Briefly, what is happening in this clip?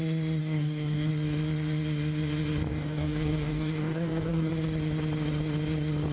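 Multirotor drone's electric motors and propellers, heard from the camera mounted on the frame: a loud, steady droning hum.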